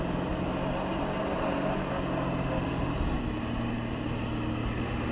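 Personal watercraft engine running steadily at high power, pumping water up the hose to hold a flyboard rider aloft.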